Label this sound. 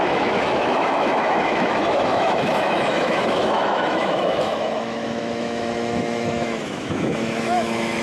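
train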